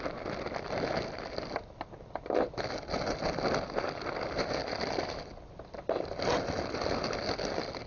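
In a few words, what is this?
plastic bag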